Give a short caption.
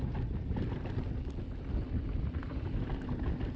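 Wind buffeting the microphone of a camera on a Giant Reign mountain bike descending a dirt singletrack, with the tyres rolling over dirt and the bike rattling over bumps.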